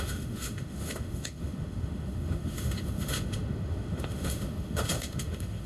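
Wood fire burning in a stainless steel Solo Stove Campfire fire pit, a steady low rumble with faint crackles, and two sharp metallic clicks about one and a half seconds in and about five seconds in as metal fire tongs set a split log into the stove.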